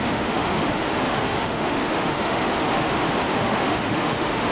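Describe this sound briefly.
Loud, steady rush of a fast mountain river, the Bhagirathi.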